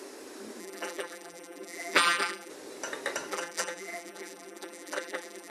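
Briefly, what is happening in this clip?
Black plastic slotted spatula scraping and tapping against a nonstick frying pan while stirring raw minced chicken, in a string of short irregular scrapes and knocks.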